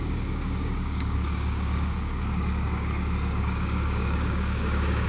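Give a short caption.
Swaraj 855 FE tractor's three-cylinder diesel engine running steadily under load while the tractor drags a rotavator through flooded paddy mud, with a deep low hum.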